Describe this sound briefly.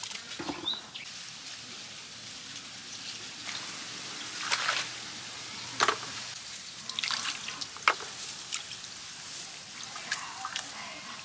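Shallow muddy field water sloshing and trickling as hands grope through it.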